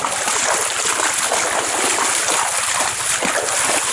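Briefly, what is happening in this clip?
N'Guni cattle wading in shallow lake water.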